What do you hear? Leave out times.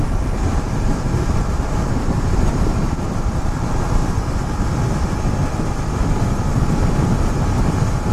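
Ducati Monster's V-twin engine running steadily at highway speed, with wind rushing over the helmet-mounted microphone.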